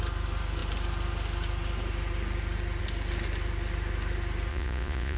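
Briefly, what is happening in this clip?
YuMZ-6 tractor's four-cylinder D-65 diesel engine running steadily while powering a rear-mounted forestry winch, a Star 66 truck winch fitted to the tractor.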